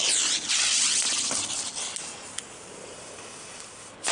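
Fuse of a Pyroland Crackling Beam firework hissing and spitting sparks as it burns, with a few sharp pops. About four seconds in, the firework goes off in a sudden loud burst of dense crackling.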